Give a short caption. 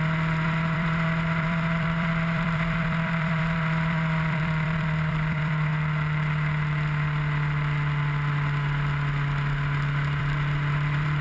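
Kawasaki ER-6f's 649 cc parallel-twin engine running steadily at cruising speed.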